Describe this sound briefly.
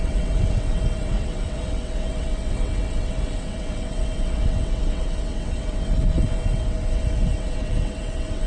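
MS61 RER A electric train pulling slowly into the platform.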